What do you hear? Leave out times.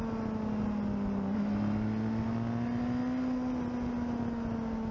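Suzuki race motorcycle's engine at racing speed with wind rush over the microphone.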